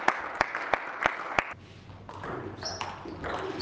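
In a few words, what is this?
table tennis ball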